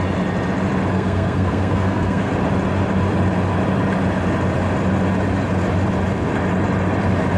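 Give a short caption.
Kubota DC-70 rice combine harvester's diesel engine running steadily as it harvests, with a regular pulsing throb in its low note.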